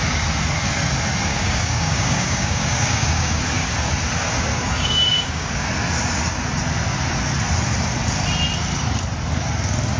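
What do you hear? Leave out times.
Steady road traffic noise from passing vehicles' engines and tyres, with a few brief high tones now and then.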